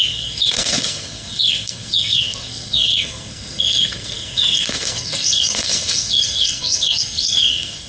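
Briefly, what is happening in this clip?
Two chickens fighting.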